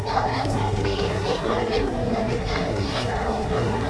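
Incheon Airport shuttle train, a driverless rubber-tyred people mover, running at speed through its tunnel, heard from inside the car: a steady low rumble with a faint steady whine over it. People talk in the background.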